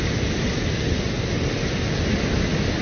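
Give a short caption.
Steady wind buffeting the microphone as a low rumble, mixed with the wash of surf.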